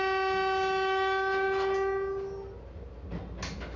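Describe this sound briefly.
Taiwan Railway EMU800 electric multiple unit heard from its driver's cab: a steady low running hum with scattered sharp clicks as it rolls over rail joints and points.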